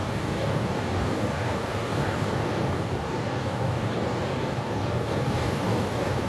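Ocean surf breaking and washing over a sandy, rocky shore: a steady rushing noise without pause.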